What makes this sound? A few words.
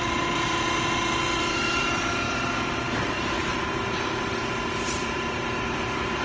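test machine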